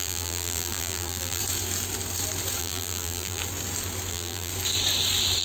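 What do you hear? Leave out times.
Brinjal slices and tomatoes sizzling as they roast in a frying pan, turned with a wooden spatula with a few light taps.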